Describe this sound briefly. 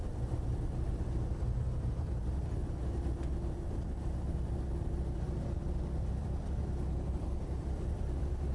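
Semi truck's diesel engine and road noise heard from inside the cab: a loud, steady low drone as the truck drives at highway speed.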